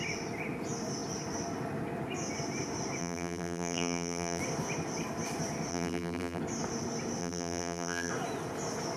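Forest ambience: insects trilling high-pitched in repeated bursts of one to two seconds, with small bird chirps and a steady low background noise.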